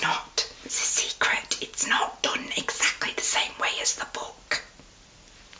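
A woman whispering a few soft words, breathy and without much voice, which stop about a second before the end.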